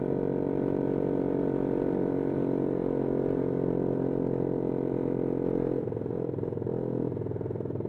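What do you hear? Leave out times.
Honda CB150R's single-cylinder engine running under way, heard from the rider's seat, mostly steady at cruise.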